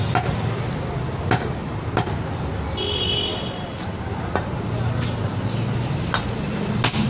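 A long, heavy butcher's knife chopping goat meat on a wooden log chopping block: about nine sharp chops at uneven intervals.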